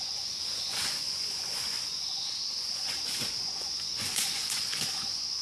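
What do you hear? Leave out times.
Steady high-pitched insect drone in forest.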